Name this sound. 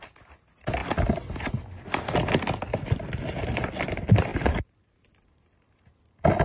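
paper mailer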